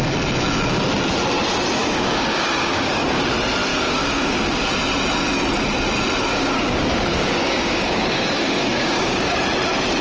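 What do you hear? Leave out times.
A long freight train of tank and hopper wagons rolls past close by, with a loud, steady rumble and clatter of wheels on the rails.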